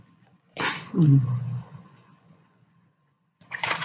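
A short non-speech vocal sound about a second in: a sharp noisy onset, then a low voiced tone that falls in pitch and lasts under a second.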